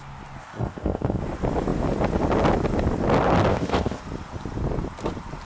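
Wind buffeting the microphone: a loud, rough rush that starts about half a second in, is strongest in the middle and eases off near the end.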